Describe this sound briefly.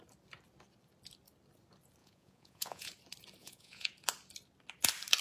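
Crackling and snapping of langoustine shells being cracked and peeled apart by hand, close to the microphone, mixed with biting and chewing of the meat.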